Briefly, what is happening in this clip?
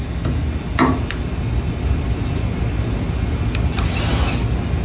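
A micro spot dent-repair welder with a rocking foot working a car body panel.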